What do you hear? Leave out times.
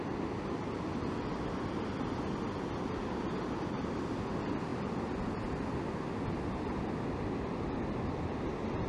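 Steady roar of ocean surf, heavy waves breaking on the shore below a cliff, heard as one even rushing noise that does not let up.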